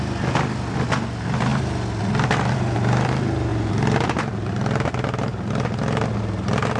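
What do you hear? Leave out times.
Several old tractor engines running together.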